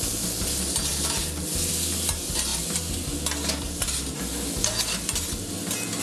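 Venison and chopped vegetables sizzling on a flat-top griddle, with a metal spatula scraping and clacking against the steel as the food is pushed and turned.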